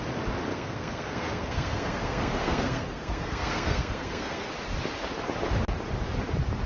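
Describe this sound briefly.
Rough sea surf breaking and washing against a rocky shore.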